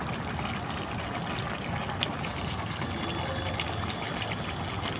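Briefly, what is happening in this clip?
Yogurt chicken curry simmering in an aluminium pot on a gas stove: a steady bubbling hiss with an occasional small pop.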